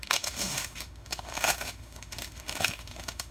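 Foil wrapper of a Panini Prizm basketball card pack crinkling and tearing as it is pulled open by hand, in irregular crackles with louder rustles about one and a half and two and a half seconds in.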